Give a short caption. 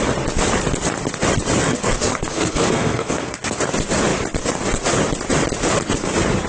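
Aerial fireworks display going off in a dense, continuous barrage of rapid bangs and crackling.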